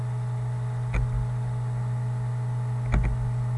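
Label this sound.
computer mouse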